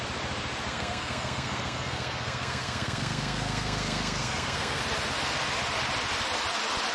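Steady rushing noise with the low hum of a scooter engine underneath, and the hum dies away about six and a half seconds in.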